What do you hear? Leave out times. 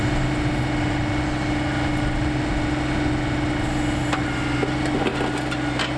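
John Deere 2025R compact tractor's three-cylinder diesel engine running steadily while its 270A backhoe digs, with scattered short knocks from the bucket working the soil.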